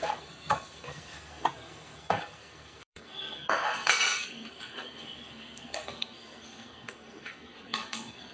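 A spatula scrapes and taps against a nonstick frying pan, with scattered knocks and clinks of the pan against ceramic bowls, as stir-fried fish is turned and served. The loudest scrape comes about three and a half seconds in.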